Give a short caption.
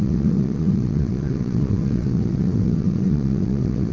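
Steady low drone of an Embraer ERJ-190's GE CF34-10E turbofan engines and rushing air, heard inside the cabin as the jet climbs.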